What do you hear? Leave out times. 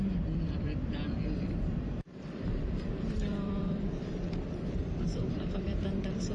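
Steady low rumble of road and engine noise inside a moving Toyota car's cabin.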